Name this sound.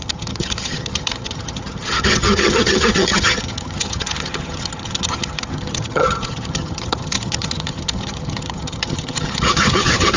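hand saw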